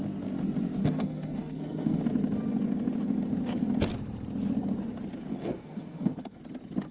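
Small boat motor running steadily, driving the dinghy along, with a few sharp knocks.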